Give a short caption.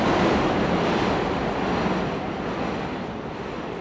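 7 train passing overhead on the elevated steel viaduct.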